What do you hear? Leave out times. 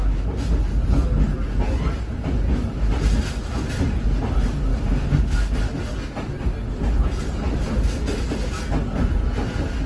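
Caboose rolling along the track, heard from its cupola: a steady rumble of wheels on rail and a rattling car body, with irregular clicks as the wheels cross rail joints.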